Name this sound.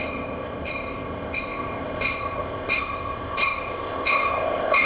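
commuter train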